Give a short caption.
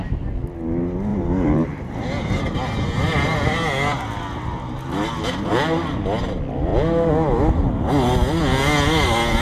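Enduro motorcycle engines revving hard as riders pass on a dirt special test, the pitch climbing and dropping again and again as they accelerate and shift.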